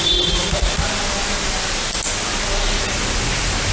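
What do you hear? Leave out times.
Computer mouse clicking a few times, several clicks in quick pairs, over a low steady background hum.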